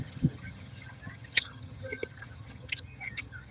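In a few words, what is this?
footsteps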